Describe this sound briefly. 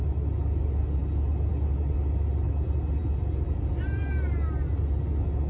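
Steady airliner cabin noise from an Airbus A320-family jet in flight: a loud, even low rumble of engines and airflow.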